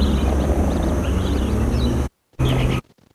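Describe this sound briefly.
Field-recorded sound track of a wildlife clip: steady low background noise with faint, scattered bird calls.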